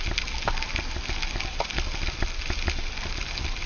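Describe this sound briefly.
Underwater ambience through a camera's waterproof housing: a steady low rumble with constant faint crackling and scattered sharp clicks, typical of a rocky seabed.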